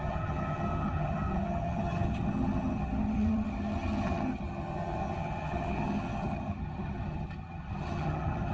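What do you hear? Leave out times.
BMW 318ti Compact race car's four-cylinder engine running hard at racing speed, heard from inside its stripped, roll-caged cabin, its pitch rising and falling through the lap.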